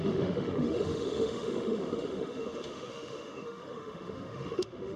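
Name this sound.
underwater water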